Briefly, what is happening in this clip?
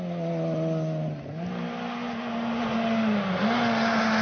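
Historic rally cars, among them a Ford Escort Mk2, driving hard one after another through bends on a tarmac stage: engines revving high, pitch climbing and dropping again and again with gear changes and lifts off the throttle.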